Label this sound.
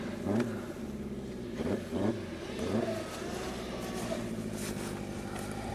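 snowmobile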